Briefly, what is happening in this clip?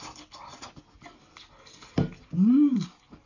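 Close-up mouth sounds of chewing braised beef head meat: irregular wet smacks and clicks.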